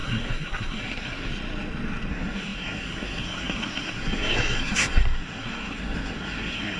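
Dirt bike engine running steadily while riding a dirt track, with a sharp, loud thump about four and a half seconds in.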